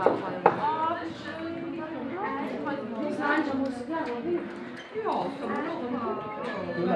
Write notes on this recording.
Auf dem Sommer-Familienfest des Naturpark Hauses an einem Schmiedestand. Der Klang des Metallhämmerns und diversen Stimmen. At the summer family fair of the nature park house inmside a blacksmith tent The sound of forging small metal plates and several voices.